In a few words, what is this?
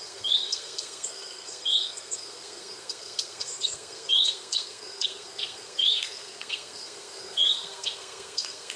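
animal chirp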